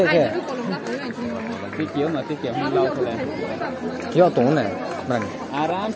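Several people talking at once: loose, overlapping chatter of a crowd of bystanders.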